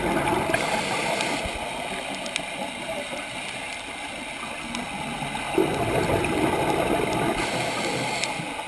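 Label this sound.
scuba bubbles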